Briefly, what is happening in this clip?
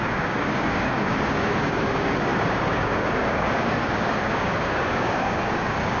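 Steady, even rumble of a twin-engine jet airliner's engines on final approach, mixed with storm wind, swelling and easing gently a couple of times.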